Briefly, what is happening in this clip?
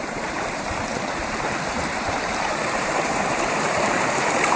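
Small alpine stream rushing over stones.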